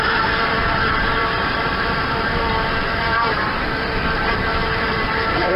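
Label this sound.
model boat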